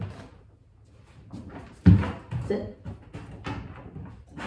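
A person's voice in short bursts of speech, the loudest about two seconds in.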